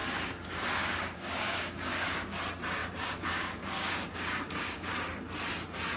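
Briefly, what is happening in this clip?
Resolve Easy Clean Pro carpet-cleaning brush scrubbed back and forth over carpet.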